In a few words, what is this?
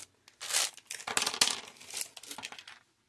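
plastic bag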